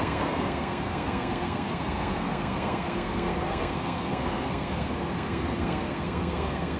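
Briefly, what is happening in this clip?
Moscow Metro 81-760/761 'Oka' train heard from inside the carriage while running at speed.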